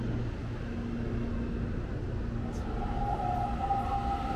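CPTM electric commuter train moving through the station: a steady rumble, with a steady whine from its motors joining about three seconds in.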